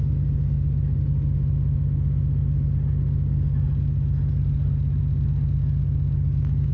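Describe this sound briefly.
An Endeavour diesel railcar running steadily along the track, heard from inside the carriage as a loud, steady low drone with a constant deep hum from its diesel engine.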